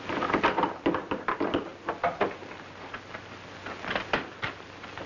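Keys and lock of a metal vault door being worked: a run of short metallic clicks and rattles, with a second, shorter cluster about four seconds in as the handle is turned.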